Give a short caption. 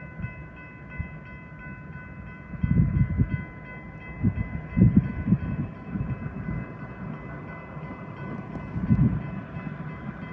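Grade-crossing warning bell ringing steadily.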